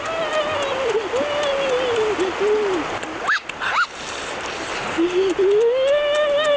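A person's voice making long wordless, drawn-out tones that rise and fall in pitch, with two quick upward squeaks in the middle, over a steady rushing hiss.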